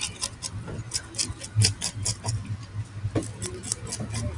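Fillet knife scraping scales off a fish: quick, rasping strokes of the blade against the scales, about three or four a second.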